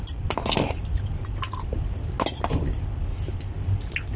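Metal spoon and fork clinking and scraping in a bowl of fried chicken and rice, a few scattered light clicks, with some chewing.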